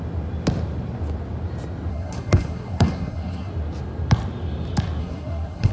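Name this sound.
impacts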